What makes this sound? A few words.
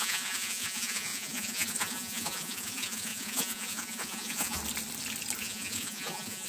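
frying pan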